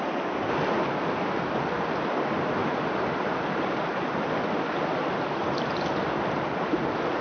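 Rushing water of a small river rapid: a steady, even rush that does not change.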